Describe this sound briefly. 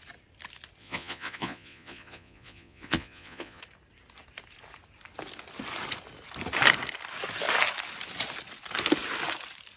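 Rustling and crackling with scattered sharp snaps and clicks as wild mushrooms are pulled and cut off by hand.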